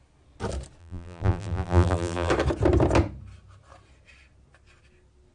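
Hands rummaging through the plastic accessories in a multitool's hard plastic carrying case. A clear plastic bag crinkles and hard plastic parts clack, densely for about two and a half seconds from about half a second in, then only faint handling.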